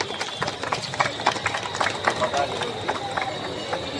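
Scattered hand claps from an audience, thinning out to a few irregular claps, over background voices and a faint steady high-pitched whine.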